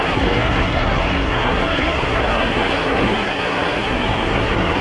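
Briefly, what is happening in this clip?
Strong wind buffeting the microphone in uneven gusts over the steady rush of a fast, swollen mountain stream running in white water.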